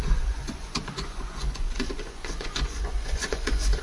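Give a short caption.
Light, irregular clicks and small scrapes of hand work inside a car door: a screwdriver and fingers on the door speaker and its plastic wiring connectors, over a low rumble.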